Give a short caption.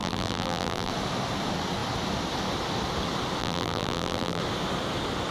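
Water from a burst reservoir pipe streaming and rushing in a steady, unbroken flow.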